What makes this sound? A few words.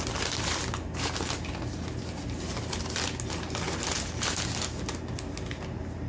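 packing wrap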